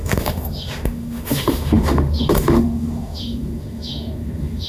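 Scattered light knocks and clicks as a steel bar is handled and laid along the seam of a plastic car door panel, ready for clamping. A bird chirps repeatedly in the background, short high chirps coming regularly in the second half.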